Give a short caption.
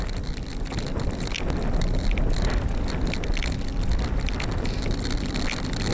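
Road and wind noise from a slowly moving vehicle, picked up by a loosely mounted keychain camera, with frequent clicks and rattles from the camera mount.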